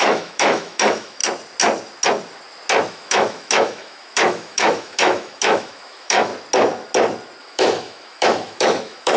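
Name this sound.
hammer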